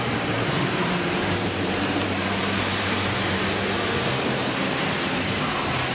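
Fully automatic sleeve sealer and shrink tunnel running: a steady mechanical whir and hiss of motors and hot-air circulation fans with a low hum under it.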